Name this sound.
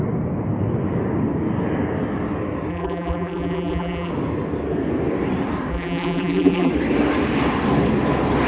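jet aircraft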